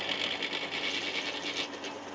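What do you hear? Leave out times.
Benchtop drill press motor starting up and running steadily while a brad-point bit cuts into a hardwood block.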